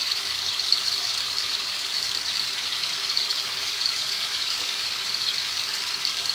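Steady background hiss of room and recording noise, even and unchanging, with no distinct sound standing out from it.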